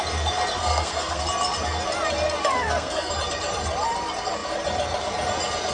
Castelo de Vide, Portugal
Chocalhada. Popular sound action were everyone uses bellsto make sounds throug the city.